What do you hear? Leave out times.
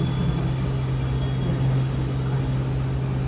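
Blue Star inverter split air conditioner's outdoor unit running with a steady low hum.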